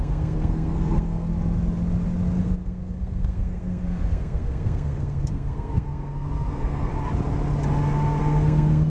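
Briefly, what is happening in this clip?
Lotus Elise's four-cylinder engine heard from inside the cabin while lapping a track, its note climbing under acceleration, holding high along a straight and dropping briefly as the car lifts and shifts for corners.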